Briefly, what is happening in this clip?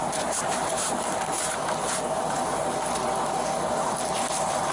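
Rustling, scuffing and scattered sharp clicks of movement close to a body-worn camera's microphone, over a steady faint hum.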